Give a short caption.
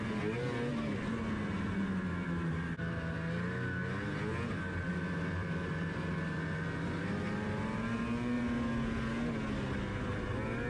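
2005 Ski-Doo Rev Renegade snowmobile's 600 HO SDI two-stroke twin running under way, its revs rising and falling several times as the throttle is worked.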